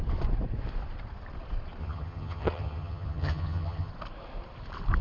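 Wind rumbling on the microphone, with scattered snaps and crackles of dry sticks and reeds underfoot as people walk through brush.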